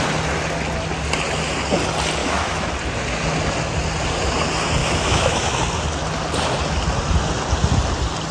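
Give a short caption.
A boat engine running steadily at low revs, with lakeside water and wind noise on the microphone.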